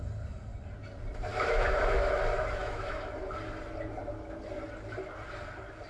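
A person jumping into a swimming pool, heard from underwater: about one and a half seconds in, a muffled rush of water and bubbles swells up and slowly fades. A low steady rumble runs beneath it.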